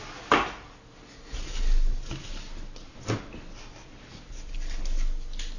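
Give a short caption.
Trading cards being handled and set down on a tabletop.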